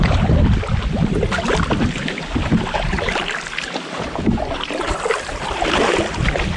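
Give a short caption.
Canoe paddling: paddle strokes splashing and dripping in the water, with wind rumbling on the microphone.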